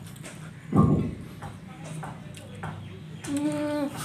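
Mouth sounds of people eating noodles with chopsticks: slurping and clicky lip and tongue sounds, with a short loud burst about a second in. A hummed 'mmm' is held near the end.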